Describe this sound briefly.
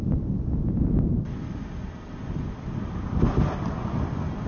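Low rumbling wind noise on an outdoor microphone.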